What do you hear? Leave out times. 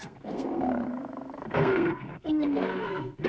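Black panther growling and roaring in a string of bursts.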